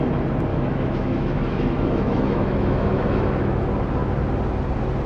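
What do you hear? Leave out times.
Helicopter rotor and engine noise, loud and steady.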